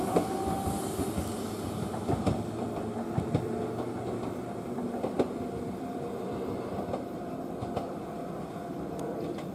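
JR West 103 series (3550 subseries) electric train pulling away and receding, its running noise slowly fading. Scattered sharp clacks of the wheels passing over rail joints.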